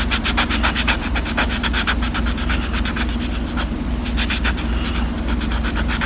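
A fingernail being smoothed with a second-grit nail buffer stick (fine abrasive sanding paper): faint, quick back-and-forth rubbing strokes, about six a second.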